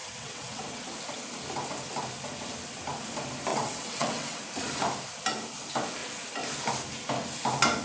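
Wooden spatula stirring and scraping potatoes, peas and carrots around an aluminium kadhai, over a steady sizzle as the softened vegetables fry on a high flame. The scrape strokes come about twice a second, mostly in the second half.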